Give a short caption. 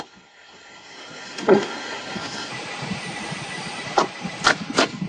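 Sharp knocks of a tool striking wood, about fifteen single strikes at irregular intervals, several in quick runs.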